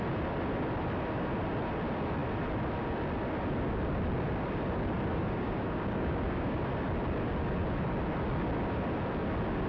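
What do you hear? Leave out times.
Bixler RC foam plane in flight, heard through its onboard camera microphone: a loud, steady rush of wind and propeller noise with a faint, steady whine from its electric motor.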